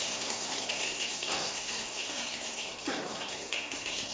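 Mustard and cumin seeds sizzling and crackling in hot oil in a frying pan: the tempering stage of an Indian curry.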